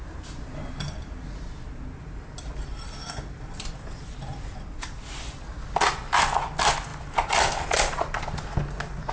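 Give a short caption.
A large kitchen knife cracking and crunching through a giant lobster's shell as the lobster is split lengthwise.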